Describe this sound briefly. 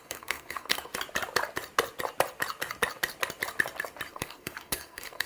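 Eggs being beaten by hand in a bowl.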